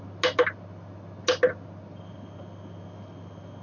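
Two short double clicks about a second apart over a faint low hum. A faint steady high tone starts a little past halfway.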